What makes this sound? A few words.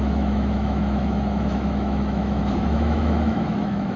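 garbage truck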